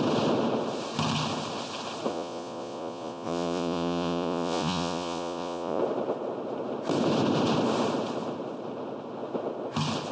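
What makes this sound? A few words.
fireworks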